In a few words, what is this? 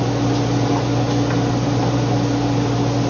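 batter sizzling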